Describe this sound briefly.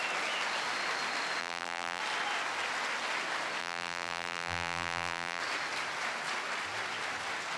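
Large audience applauding steadily.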